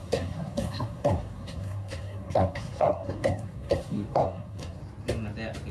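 Wooden pestle pounding sambal belacan in a mortar, mixed with knife cuts on a cutting board: sharp knocks, unevenly spaced, about two a second.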